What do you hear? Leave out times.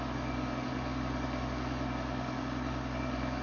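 The engine of a wooden passenger ferry boat running steadily while under way, a constant loud drone with a steady hum in it, with water rushing along the hull.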